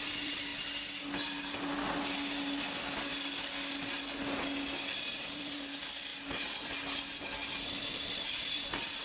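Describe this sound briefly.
TGV high-speed train rolling slowly past over the tracks and points, its wheels squealing in several high, steady tones. A low steady hum runs underneath, with occasional clacks from the wheels over rail joints.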